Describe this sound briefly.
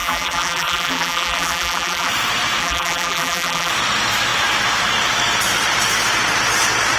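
Massey Ferguson 385 tractor's diesel engine running steadily as it works the field, growing gradually louder as the tractor comes closer.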